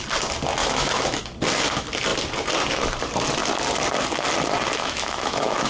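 Clear plastic wrapping crinkling and rustling in irregular handfuls as it is worked loose from a rolled canvas.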